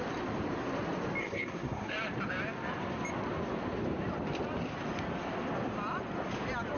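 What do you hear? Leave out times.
Busy city street ambience: a steady mix of people's voices chattering and traffic noise.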